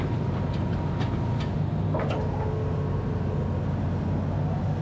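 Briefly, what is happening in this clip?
Amphibious excavator's diesel engine running steadily at close range.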